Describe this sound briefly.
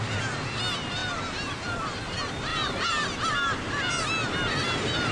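Many birds calling over and over, short arched cries overlapping one another, over the steady noise of surf breaking on the beach.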